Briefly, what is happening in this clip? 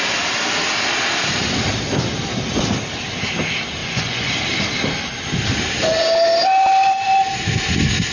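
Steam locomotives venting steam with a loud, steady hiss.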